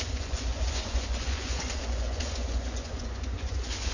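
Soft plastic rustling and handling noises, short and irregular, over a steady low hum.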